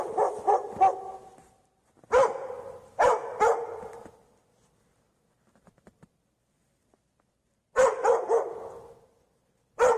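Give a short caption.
Dog barking in short volleys of a few barks each, with pauses between. It is the persistent barking of a dog left chained outside in the snow for hours.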